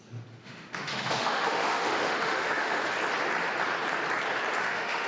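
Audience applauding. It starts abruptly about half a second in, holds steady, and dies away near the end.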